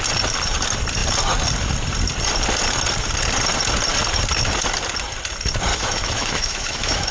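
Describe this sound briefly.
Foes Hydro 2 e-bike descending a rough dirt downhill trail at speed. Tyres rumble over dirt and rocks, the bike rattles and clatters over bumps, and wind buffets the camera microphone.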